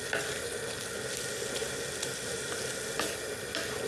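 Ground-beef chili sizzling in its liquid on a carbon-steel plow disc while a wooden spatula stirs it, with a few sharp taps of the spatula against the steel, the loudest about half a second in.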